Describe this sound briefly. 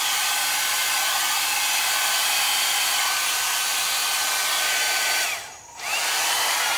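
Electric hot-air blower running steadily, its air blowing wet resin paint outward across a canvas so the gold flares out.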